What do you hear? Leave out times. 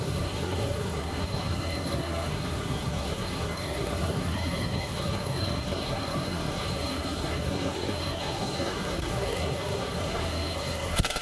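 NH90 helicopter cabin noise with the door open: a steady drone with several steady whines from the turbines and rotor.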